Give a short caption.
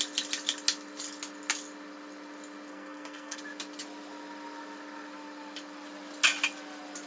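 Hands-on work on a bicycle in a repair stand.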